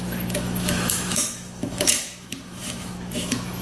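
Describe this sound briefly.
Metal clicks and scrapes of a Mossberg 352KA .22 rifle's bolt assembly being worked into place in the receiver during reassembly: about six sharp clicks at uneven intervals, with a steady low hum underneath.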